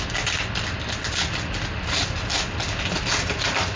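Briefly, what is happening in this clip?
Foil trading-card pack wrapper being torn open and crinkled by hand.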